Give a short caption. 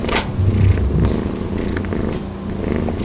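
Cat purring faintly and steadily, with a few soft clicks and rustles.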